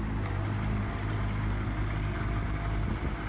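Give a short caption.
Mini excavator's diesel engine running steadily while the machine tracks across a driveway carrying a load in its bucket.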